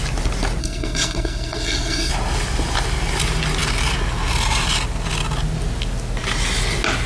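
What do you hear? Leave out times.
A plastic granola pouch crinkling and crackling as it is handled and scratched with fingernails close to the microphone.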